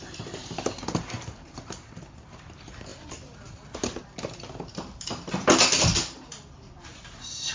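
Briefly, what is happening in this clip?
Toy poodles' claws clicking and pattering on a hard, glossy floor as the dogs run about.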